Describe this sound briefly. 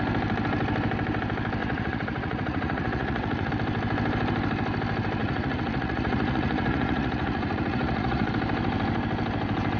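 Repowered Ford T-1000 garden tractor's engine running steadily while the tractor is driven, with a rapid, even exhaust beat.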